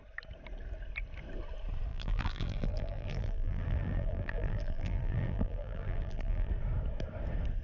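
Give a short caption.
Swimming-pool water heard through a submerged camera.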